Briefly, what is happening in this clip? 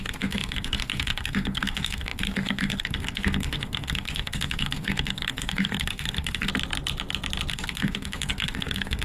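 Steady fast typing on a Lyn Whale polycarbonate-case custom mechanical keyboard with lubed Gateron Ink Black linear switches on an aluminium plate and GMK ABS keycaps. The keystrokes are dense and come without pauses.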